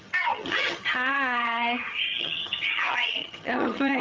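A young woman's excited, wordless vocalising: a long wavering cry about a second in, then a high squeal, then breathy laughing voice.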